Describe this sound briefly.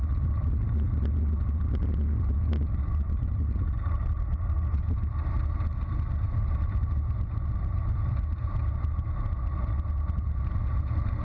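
Steady, loud wind rush and tyre rumble picked up by a bicycle-mounted action camera rolling along a paved road, with a faint constant hum above the rumble.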